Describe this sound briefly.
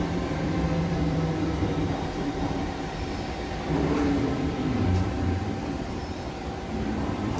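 MTR M-Train electric multiple unit heard from inside a carriage while running: a steady rumble of wheels on rail with the traction motors' whine shifting slowly in pitch, and a few light clicks.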